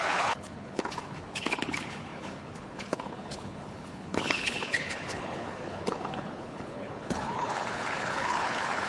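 Tennis ball struck by rackets in rallies on a hard court: sharp single pops about a second apart over low crowd murmur. The crowd noise swells near the end.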